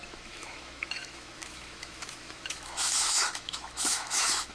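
A person eating a bowl of egg and rice with chopsticks: a few light clicks of chopsticks on the ceramic bowl, then two noisy slurping bursts about three and four seconds in as the rice is shovelled from the bowl held to the mouth.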